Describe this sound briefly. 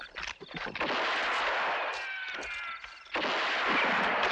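A sound-art collage of gunfire.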